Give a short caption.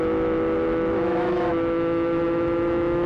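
Yamaha MT-09's three-cylinder engine running through a Yoshimura R55 slip-on exhaust under way, loud and continuous.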